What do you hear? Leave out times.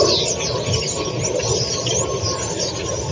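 A large flock of starlings calling, many overlapping chirps.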